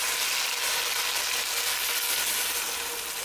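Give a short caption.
Chicken broth poured from a carton into a hot stock pot of browned sausage, onions and bacon drippings, hissing and sizzling as it hits the pan.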